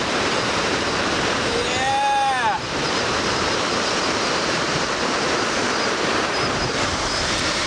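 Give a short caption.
Small surf washing up the beach, heard as a steady rushing noise mixed with wind on the microphone.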